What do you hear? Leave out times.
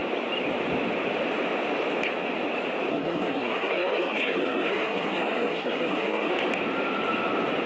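Steady rushing background noise picked up by an outdoor nest-camera microphone, with a few faint ticks.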